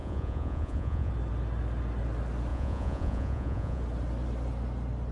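Bentley convertible's engine idling: a steady low hum from the exhaust.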